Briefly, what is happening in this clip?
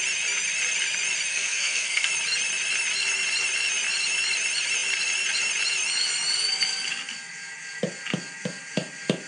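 Varia VS3 Gen 2 electric coffee grinder, with its 100 W DC motor and stainless steel gearbox, grinding a 20 g espresso dose of beans: a steady high-pitched whine.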